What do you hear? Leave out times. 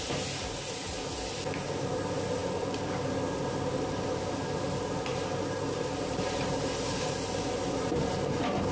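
Cabbage sizzling in a hot wok over a gas burner, a steady hiss.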